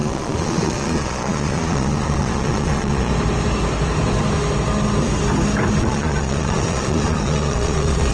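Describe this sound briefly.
Diesel engine of a Komatsu hydraulic excavator running steadily under digging load, with a few short metallic clanks from the bucket and boom.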